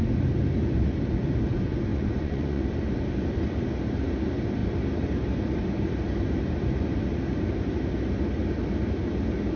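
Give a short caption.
Car engine and road noise heard from inside the cabin.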